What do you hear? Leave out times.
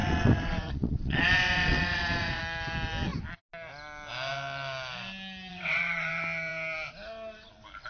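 Harri sheep bleating over and over, one long wavering call after another from several ewes at different pitches, with short pauses between calls.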